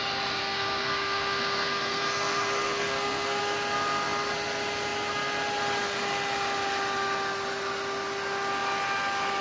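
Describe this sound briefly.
Electric plunge router running with a steady whine as its collared bit cuts a pattern into a wooden board.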